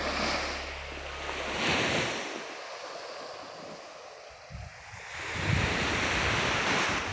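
Small waves breaking and washing up a beach, the surf hiss swelling and falling back a few times, with wind buffeting the microphone in the second half.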